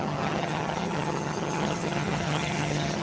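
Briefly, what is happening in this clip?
Tractor diesel engines labouring under full load in a tug-of-war pull, with people shouting over them.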